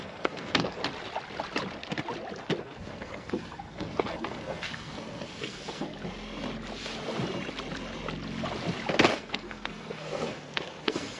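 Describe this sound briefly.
Sounds of a small fishing boat on the water: a steady wash of water and wind noise.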